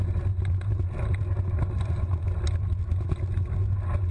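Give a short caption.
Mountain bike rolling fast along a dirt singletrack, heard through a handlebar-mounted camera: a steady low rumble of wind buffeting and tyre noise, with frequent small knocks and rattles from the trail bumps.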